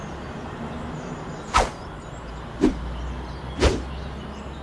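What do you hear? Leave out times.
Birds chirping over a steady low rumble of background noise.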